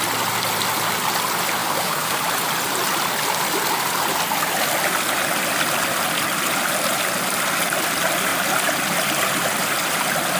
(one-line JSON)
{"title": "Cedar Creek Park, Parkway Boulevard, Allentown, PA, USA - Serene Stream", "date": "2014-12-08 07:35:00", "description": "This sound of water flowing through a stream on the edge of Cedar Creek park is one of the most calming sounds in the vicinity of Muhlenberg College", "latitude": "40.59", "longitude": "-75.51", "altitude": "89", "timezone": "America/New_York"}